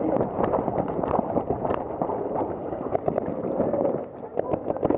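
Running footsteps on dirt with gear rattling and wind on the helmet microphone. About four seconds in the running stops and quick sharp pops of paintball guns firing begin.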